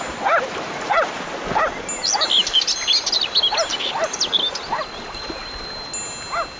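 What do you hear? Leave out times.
Songbirds chirping and singing in quick, high, gliding phrases.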